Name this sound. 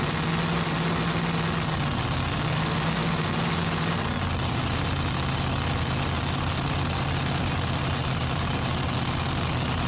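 tractor engine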